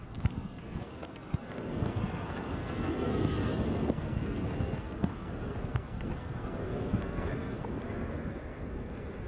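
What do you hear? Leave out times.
Ocean surf breaking and washing over rocks close by, with wind buffeting the microphone.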